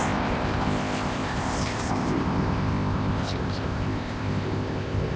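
Steady city street noise heard while walking: a low traffic rumble with faint voices of passers-by.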